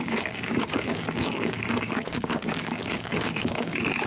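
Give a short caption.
Close-miked biting and chewing of thick cheese-pizza crust and sausage, a dense run of sharp clicks and crunches.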